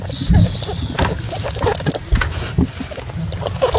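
A hand rustling through dry hay and fur in a rabbit's nest, with scattered soft crackles and a few dull thumps, the loudest about half a second in.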